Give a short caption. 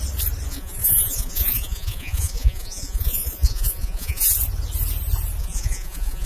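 Outdoor ambience: a steady low wind rumble on the phone's microphone, with faint short high chirps of birds now and then.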